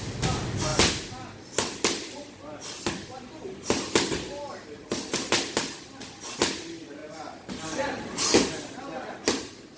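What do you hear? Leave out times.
Boxing gloves striking hand-held pads in a gym.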